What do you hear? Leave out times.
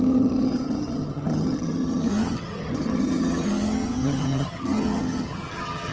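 Yamaha YZ125's two-stroke single-cylinder engine being ridden hard, revving up and dropping back over and over as the rider works the throttle and shifts gears.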